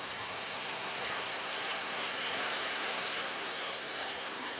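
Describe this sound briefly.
Crickets chirring in one continuous high tone over a steady low rumbling noise.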